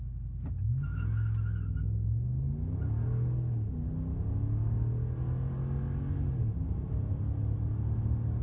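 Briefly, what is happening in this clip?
2017 RAM's 5.7-litre Hemi V8, fitted with a Mopar cold air intake, at full throttle from a standstill, heard inside the cab: the engine note climbs and drops back at each of several automatic upshifts.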